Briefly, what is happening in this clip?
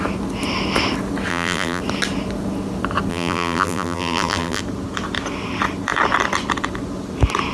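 Floam, a slime full of small foam beads, pressed and squeezed by fingers.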